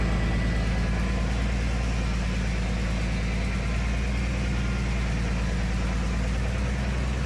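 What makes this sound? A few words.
sawmill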